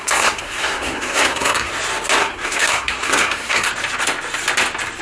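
Stiff brown pattern paper rustling and crackling as it is handled and moved on a table, in a run of irregular short crinkles and taps.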